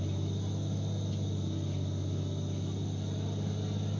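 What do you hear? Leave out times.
Cummins L10G natural-gas inline-six engine of a 1998 Neoplan AN440 transit bus running hard under load, heard from inside the bus.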